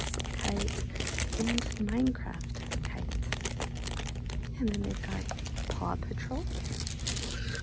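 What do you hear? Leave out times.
Plastic bags of packaged kites crinkling as hands squeeze and handle them, in many short irregular crackles. A steady low hum and faint voices sit underneath.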